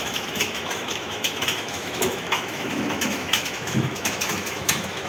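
Clatter of several computer keyboards being typed on at once, an irregular patter of key clicks several times a second, with a brief low sound about three and a half seconds in.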